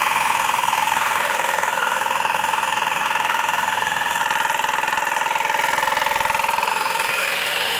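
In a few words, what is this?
motorcycle engine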